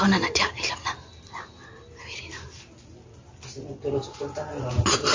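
Hushed whispering voices, then a quiet pause, then whispering again with one short, sharp noise near the end.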